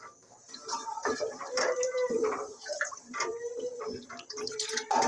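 Wooden spatula stirring and scraping through thin lentil dal in a metal wok, with scattered light knocks and a sharper, louder clatter about five seconds in.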